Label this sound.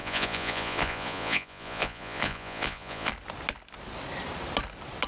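adze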